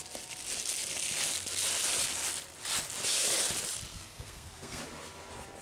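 Clear plastic bag and foam wrapping crinkling as they are handled and pulled off a cardboard box, in a few loud swells over the first four seconds, then quieter rustling.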